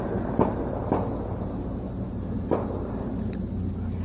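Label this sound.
gunshot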